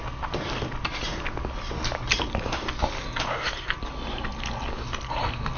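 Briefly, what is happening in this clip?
Close chewing and mouth sounds of two people eating rice mixed with fish soup by hand, with scattered small wet clicks and smacks.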